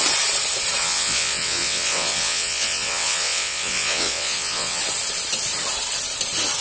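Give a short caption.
Meat and fried potatoes sizzling in spiced oil in an iron kadai while a metal spatula stirs and scrapes through them: the kosha stage of a meat curry, frying the masala down.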